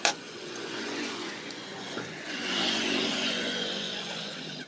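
An engine running steadily, with one sharp click just after the start; the engine sound cuts off suddenly near the end.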